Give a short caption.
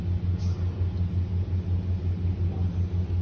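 Engine idling nearby: a steady low rumble with an even, fast pulse.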